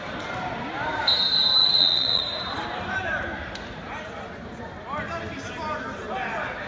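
Referee's whistle blown once, a steady high-pitched blast of about a second starting near one and a half seconds in, stopping the action, over spectators' chatter.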